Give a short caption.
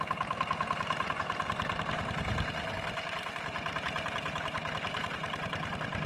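Single-cylinder Kubota diesel engine of a two-wheel walking tractor chugging steadily as it drives its steel cage wheels through the paddy mud.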